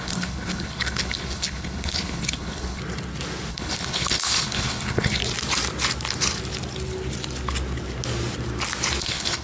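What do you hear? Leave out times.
Hands squeezing, stretching and kneading a thick green slime, making irregular sticky pops and crackles, in clusters.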